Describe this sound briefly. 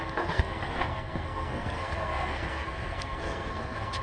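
Surface ski lift running: a steady mechanical rumble with a faint, even high whine, a few light knocks, and some wind on the microphone.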